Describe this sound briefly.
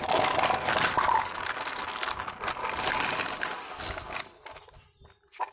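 Plastic toy dump truck pushed along rough concrete, its plastic wheels rolling and scraping.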